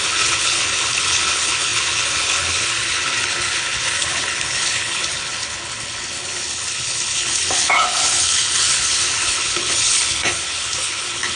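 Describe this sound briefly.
Chicken curry frying in a pan, sizzling steadily while it is stirred.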